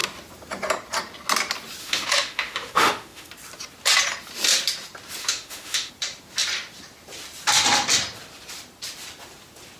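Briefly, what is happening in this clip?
Screws driven by hand with a screwdriver into the hardwood elm of a clamped table frame, and the frame and bar clamps handled: a string of irregular clicks, knocks and creaks of metal and wood.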